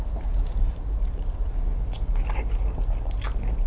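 A person chewing a mouthful of mashed potato, gravy and sausage: soft wet mouth sounds with a few short clicks scattered through.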